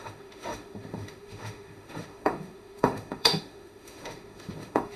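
A metal fork mashing bananas in a glass bowl: irregular taps and clinks of the fork against the glass, a few louder ones around the middle and near the end, over a faint steady hum.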